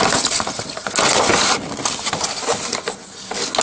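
Light rustling and crinkling of paper and plastic packaging being handled, in a few short bursts, the loudest about a second in.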